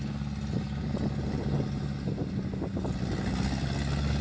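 Engine of a tracked rice-carrying machine loaded with sacks of grain, running steadily with a loud roar and some clattering from the machine.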